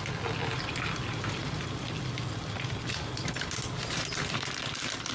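Plastic milk pouch crinkling in the hands as it is squeezed empty into a steel bowl: faint scattered clicks and rustles, growing busier about two and a half seconds in.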